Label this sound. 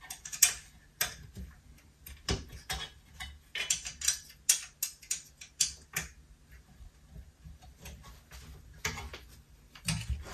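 clicks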